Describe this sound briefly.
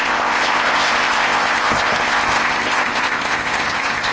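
Arena audience applauding.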